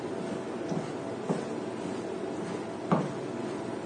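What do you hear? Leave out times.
A large kitchen knife chopping roasted peppers on a wooden cutting board: a few irregular knocks of the blade on the board, over a steady hiss.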